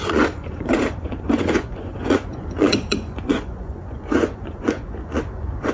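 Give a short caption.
A person chewing a mouthful of Kellogg's Eggo chocolate waffle cereal in milk, the pieces still crunchy after soaking.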